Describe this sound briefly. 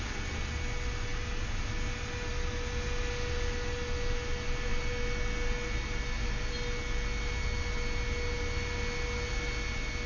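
Kress 800 FME router spindle on an X-Carve CNC running with a steady whine while it carves with a 1/8-inch bit.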